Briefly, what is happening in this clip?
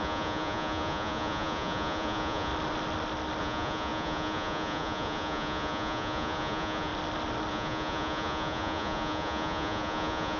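Bixler 1.1 RC plane's electric motor and pusher propeller running steadily, heard from the plane's onboard camera through loud wind rush. Its whine holds one pitch.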